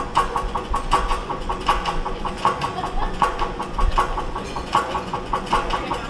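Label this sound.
spatula on griddle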